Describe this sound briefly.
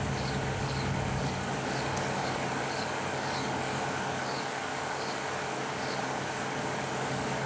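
Steady low rumble and hum of standing diesel locomotives idling.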